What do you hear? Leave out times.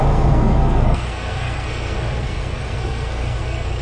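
Light aircraft's engine and propeller running steadily before the takeoff roll, a low droning hum heard from inside the cockpit.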